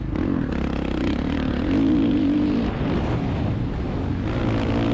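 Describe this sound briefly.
Motocross dirt bike engine being ridden hard, revs climbing and dropping over and over as the throttle opens and closes.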